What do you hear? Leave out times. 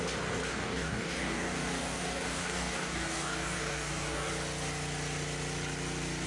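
Gas-engine pressure washer running steadily with its water jet spraying against a vehicle's body panels.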